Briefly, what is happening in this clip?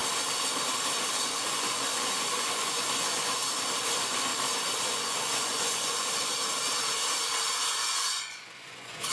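Converted table saw with a 10-inch Oshlun metal-cutting blade running at about 1300 RPM, dry-cutting through 7/8-inch steel plate: a steady cutting noise with a held tone.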